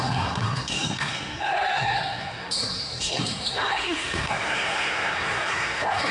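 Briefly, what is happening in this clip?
Basketball being dribbled on a hardwood gym court, with a run of short bounces, under players' and spectators' voices calling out throughout.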